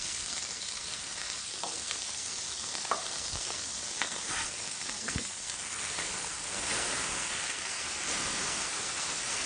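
Smashed beef burger patties sizzling steadily in their fat on a hot flat-top griddle, with a few light knocks in the first half.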